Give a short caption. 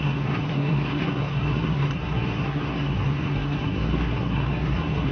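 Diesel engines of a Hitachi Zaxis 210 excavator and a Mercedes-Benz Actros 4144 dump truck running steadily.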